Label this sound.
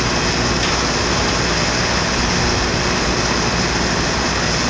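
quadcopter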